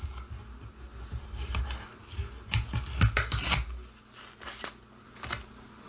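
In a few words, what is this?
painter's tape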